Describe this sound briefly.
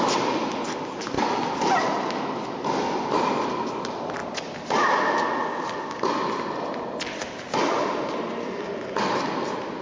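Tennis rally.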